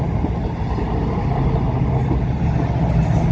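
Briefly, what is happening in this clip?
A TransPennine Express train of Mark 5A coaches passing slowly, pushed by a Class 68 diesel locomotive at the rear.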